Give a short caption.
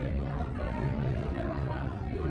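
Cafe chatter: several people talking over one another in a steady babble, with a low room hum beneath.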